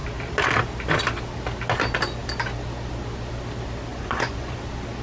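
A brief scrape, then a scatter of sharp clicks and light taps: small hard parts and tools being handled on a workbench during reel reassembly.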